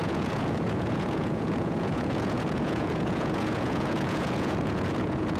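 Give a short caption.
Mini jet boat's engine running under way, a loud steady drone mixed with rushing water and wind on the microphone.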